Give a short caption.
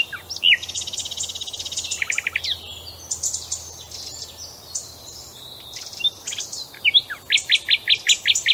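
A songbird singing: high chirps broken by four long, rapid trills of evenly repeated notes.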